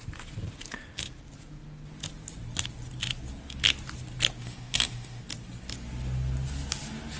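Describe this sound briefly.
Perforated paper edge strips of a sealed PIN mailer being torn off slowly by hand, giving an irregular string of small sharp paper snaps and rips as the perforations part.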